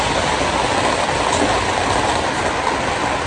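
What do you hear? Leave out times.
Steady road noise inside a moving car: tyres hissing on rain-wet pavement, with light rain on the windshield.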